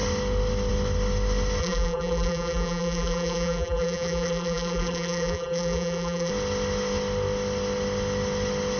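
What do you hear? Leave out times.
Steady electric hum with a strong mid-pitched tone, from a thermal fogging machine running inside a closed car cabin.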